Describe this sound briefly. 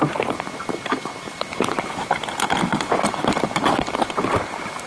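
Irregular knocks, clicks and clatters of the fish, line and gear being handled aboard a small wooden fishing boat.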